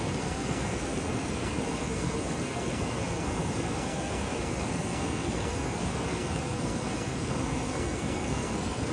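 Steady in-flight cockpit noise of an aircraft at high altitude: an even rushing of airflow and cabin air, heaviest in the low range.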